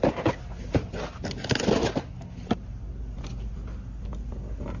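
Cardboard snack boxes knocked and shuffled into a shopping cart full of other boxes: a run of sharp clunks and rustles over the first three seconds. After that comes a steady low hum with a few faint clicks.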